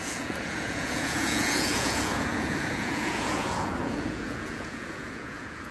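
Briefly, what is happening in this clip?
A vehicle passing by.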